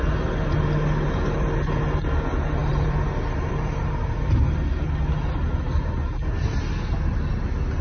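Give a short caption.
Yamaha TW200's single-cylinder engine idling steadily as a low, even hum.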